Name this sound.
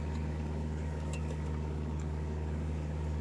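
tractor engine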